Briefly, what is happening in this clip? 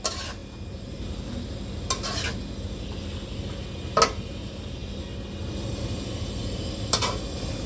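Squid and basil leaves being stir-fried in a wok: a steady sizzle under the food.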